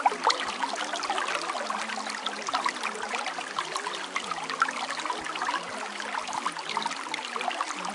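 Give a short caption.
Running water trickling and splashing steadily, as of a small stream, without pause or change.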